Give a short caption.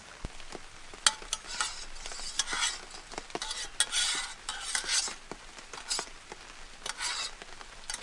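A long-handled spoon stirring and scraping inside a small metal camping pot set on a backpacking stove, in repeated strokes with an uneven rhythm and little clicks of the spoon against the pot.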